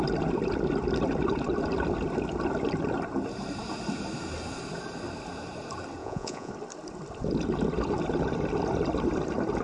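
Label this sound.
water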